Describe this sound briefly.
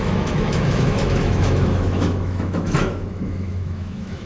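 Circa-1980 hydraulic elevator in operation.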